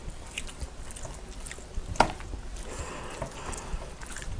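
Metal spoon stirring and scooping thick curry rice in a ceramic bowl: scattered clicks and scrapes of the spoon on the bowl, one sharper clink about two seconds in, with soft wet squishing of the rice and some chewing.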